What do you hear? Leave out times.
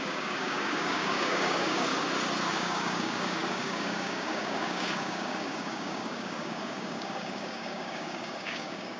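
A road vehicle passing.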